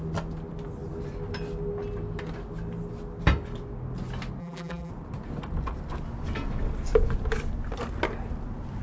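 Footsteps and the clatter and knocks of a carried chainsaw and gear being handled, with one sharp knock about three seconds in and closer, louder clunks near the end as the gear is set down. A faint low hum fades out partway through.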